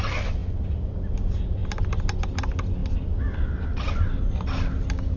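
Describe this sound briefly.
Irregular mechanical clicking and rattling from a small mechanism, some clicks in quick runs, over a steady low rumble.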